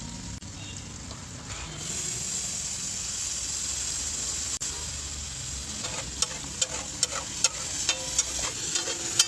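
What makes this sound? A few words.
frying food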